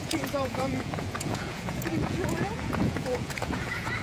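Indistinct voices of people talking, with a runner's footsteps on a gravel path giving short irregular thuds.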